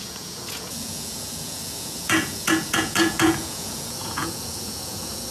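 Five sharp metallic knocks in quick succession, each ringing briefly, like metal striking metal cookware, then one fainter knock about a second later; a faint steady hiss underneath.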